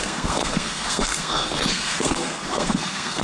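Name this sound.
footsteps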